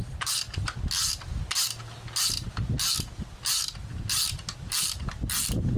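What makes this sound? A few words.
ratchet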